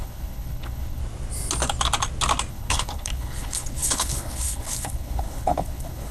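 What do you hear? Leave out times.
Typing on a computer keyboard: irregular keystroke clicks in short runs.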